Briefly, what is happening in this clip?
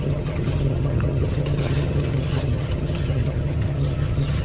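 Steady low rumble of an idling vehicle engine, unchanging throughout, with faint scattered clicks over it.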